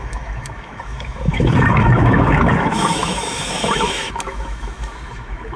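A scuba diver breathing through a regulator underwater. A loud gush of exhaled bubbles comes a little under one and a half seconds in, then the hiss of an inhalation for about a second and a half, with faint scattered clicks.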